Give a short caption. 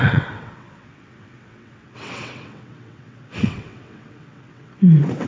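A person's breathing and huffs.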